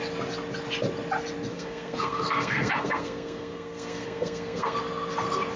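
Dry-erase marker writing on a whiteboard: a run of short, faint strokes as a word is written out, busiest about halfway through, over a faint steady hum.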